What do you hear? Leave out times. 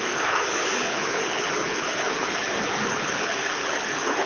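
High-pressure washer jet spraying a sailboat's hull.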